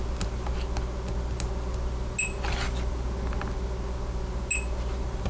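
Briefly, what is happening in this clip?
Fluke multimeter in diode-test mode giving five short, high beeps at uneven intervals as its probes are touched to the pins of a repaired LVDS display connector, with faint ticks of the probe tips between. The beeps are brief rather than one continuous tone, which on a Fluke in diode mode marks a normal junction reading and not a dead short.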